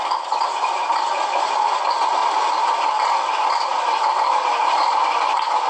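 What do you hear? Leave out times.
Recorded semi-truck engine idling, played from a Beier SFR-1 sound controller through a small speaker, so it lacks deep bass.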